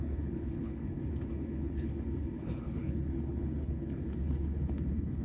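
Steady low rumble of a jet airliner's cabin on the ground, the engines and air conditioning running, with a few faint clicks.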